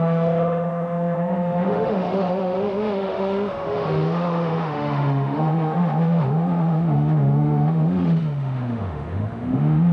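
Rally car engine at high revs, its pitch first sliding slowly down, then rising and falling with throttle and gear changes as the car drives the stage. Near the end the revs drop sharply and climb again.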